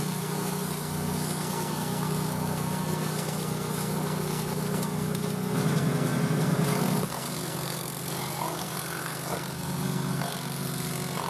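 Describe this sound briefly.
Grillo G131's 18 hp Vanguard V-twin engine running steadily at working speed, driving a Caravaggi BIO 150 chipper shredder.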